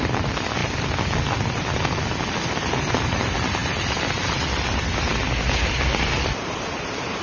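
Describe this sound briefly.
Steady rain falling on a wet road, an even hiss.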